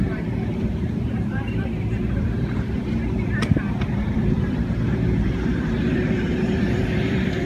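Steady low outdoor rumble with a faint steady hum and indistinct voices in the background, broken by one sharp click a little under four seconds in.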